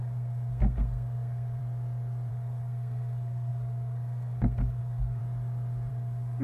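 A steady low electrical hum, with two quick pairs of computer mouse clicks, about half a second in and again just before four and a half seconds in.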